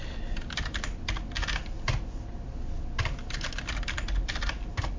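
Computer keyboard being typed on: short runs of keystrokes with pauses between.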